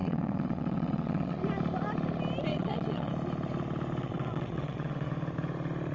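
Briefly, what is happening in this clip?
Single-seat gyrocopter's engine running steadily as the machine taxis.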